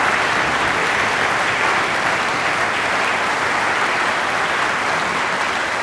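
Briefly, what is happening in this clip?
Concert audience applauding: a few first claps.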